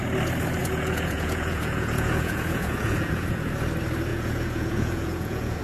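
A steady low engine hum, like a vehicle idling, runs throughout.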